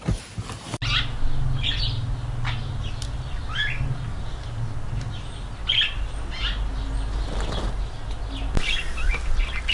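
Small birds chirping in short, sharp calls every second or so, busier near the end, over a low steady background hum.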